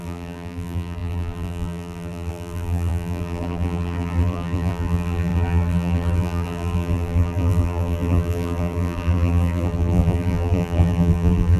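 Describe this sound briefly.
Wooden fishing boat's inboard engine running steadily under way, a hum with several fixed tones. Beneath it a low rumble grows gradually louder.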